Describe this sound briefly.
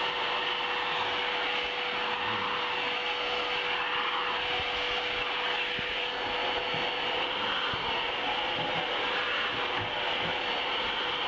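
Canister vacuum cleaner running steadily, with a constant motor hum under the rush of air, while its flat floor nozzle is pushed back and forth over carpet and tile floor.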